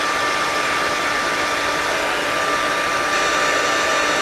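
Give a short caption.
Handheld hair dryer fitted with a diffuser, running steadily while drying wet curly hair: an even rush of air with a steady whine over it.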